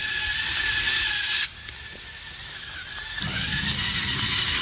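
Small DC gear motors of a four-wheeled Arduino robot car whining at a steady high pitch over a rushing noise. The sound cuts off abruptly about one and a half seconds in. A fainter whine then carries on and grows louder, with a low rumble joining at about three and a half seconds.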